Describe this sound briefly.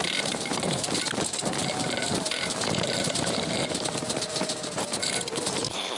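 Single-cylinder Weima WM188F petrol engine of a walk-behind tractor running under load as its soil tiller works the ground.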